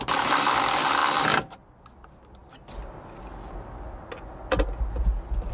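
Cordless electric ratchet running under load for about a second and a half, driving a bolt home. It is followed by a hand socket ratchet being worked through a fastener, with scattered sharp clicks and a few low knocks.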